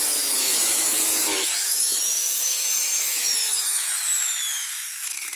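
Angle grinder with a cutting disc running through the steel of an old sugarcane machete blade. The motor whine sags under load, breaks off sharply a little over a second in, picks back up as the disc comes free, then falls steadily in pitch as the grinder spins down.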